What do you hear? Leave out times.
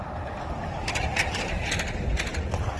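A motor vehicle approaching, its steady road and engine noise growing gradually louder, with wind buffeting the microphone.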